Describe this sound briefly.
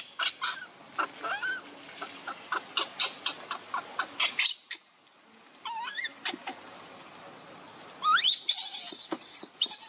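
Newborn macaque squealing and chirping in loud, high-pitched bouts of rapid short calls, with brief pauses between bouts: a baby's distress cries, typical of one that wants to nurse and is being refused.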